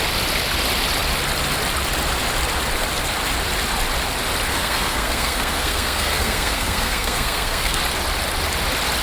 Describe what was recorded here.
Under the bridge, streams sound, Traffic Sound